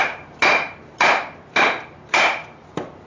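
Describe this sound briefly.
Wooden mallet striking the back of a hand-forged steel froe blade, driving it into a piece of firewood to split kindling.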